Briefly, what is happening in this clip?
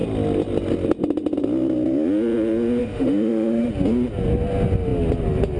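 A 1985 Honda CR500's two-stroke single-cylinder engine being ridden hard, heard from on the bike, its pitch rising and falling again and again as the throttle is opened and closed.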